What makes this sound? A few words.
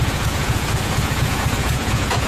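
sawmill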